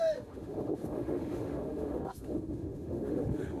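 Wind buffeting the microphone over small sea waves washing against the rocks at the water's edge, a steady rushing noise.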